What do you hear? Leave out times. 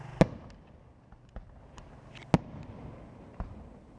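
Aerial firework shells bursting in a steady sequence.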